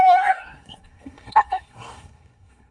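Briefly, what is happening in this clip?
Village dogs scuffling.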